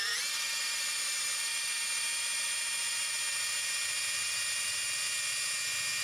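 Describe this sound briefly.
Cordless drill running continuously, boring a long bit through the back of a sink cabinet into the house wall.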